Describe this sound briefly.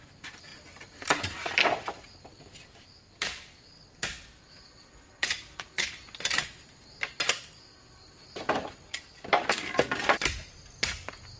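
Bamboo being worked by hand with a machete: sharp, irregular knocks and cracks of the blade chopping the poles, and the hollow clatter of poles being handled and set down, with faint steady insect trilling behind.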